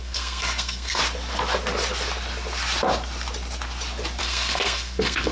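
Books and a plastic-sleeved manual being handled on a wooden bookshelf: rustling of paper and plastic and small knocks of books against the shelf, with one sharper knock about two and a half seconds in, over a low steady hum.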